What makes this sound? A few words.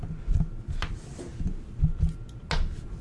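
clicks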